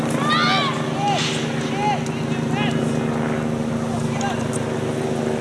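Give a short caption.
A steady, low engine drone holding one pitch, with several short, high calls over it.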